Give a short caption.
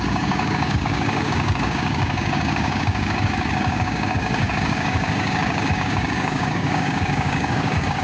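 Engine-driven generator set on a towed trailer running steadily, mixed with idling vehicle engines: a continuous, even drone with no change in speed.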